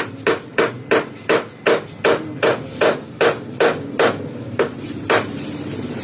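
A hammer repeatedly striking the handle of a screwdriver, driving it into an old car battery's cells to break them open. The sharp knocks come in a steady rhythm of about three a second and stop about five seconds in.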